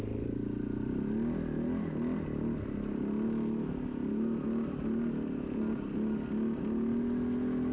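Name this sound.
ATV engine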